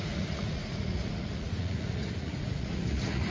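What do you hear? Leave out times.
Road traffic.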